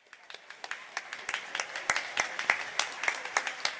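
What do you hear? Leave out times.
Audience applauding in a hall.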